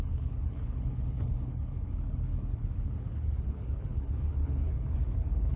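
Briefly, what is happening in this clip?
Steady low road and engine rumble of a car driving slowly, heard from inside the cabin, with a few faint ticks.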